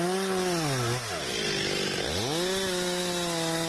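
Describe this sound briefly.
Stihl two-stroke chainsaw at high revs, cutting the felling notch into the base of a tree trunk.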